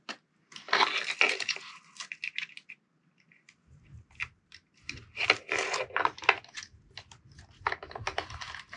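Hands handling small plastic parts and servo wires: irregular clicks, taps and rustling in three short bursts, as the ESC lead is plugged into the receiver and the wires are pushed into a plastic receiver box.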